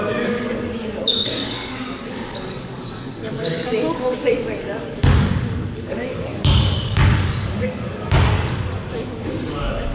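A basketball bounced hard on a sports-hall floor four times in the second half, at uneven intervals, each bounce ringing in the large hall. There is a short squeak about half a second in, and voices murmur in the background.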